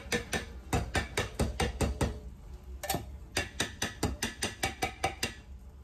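Manual can opener being cranked around a metal can, a rapid even clicking of about five clicks a second. It comes in two runs with a short pause between, the second about a second after the first stops.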